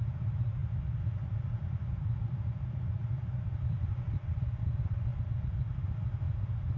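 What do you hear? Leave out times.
Steady low rumble picked up by the outdoor microphone of an eagle nest camera.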